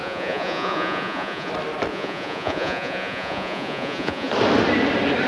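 Background chatter in a sports hall with a few sharp knocks, then near the end a louder rustling noise lasting about a second as a jujutsu practitioner is taken down onto the mat.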